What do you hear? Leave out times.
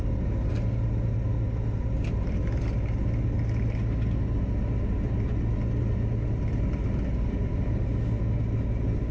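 Claas Tucano 470 combine harvester running steadily while unloading grain through its unloading auger.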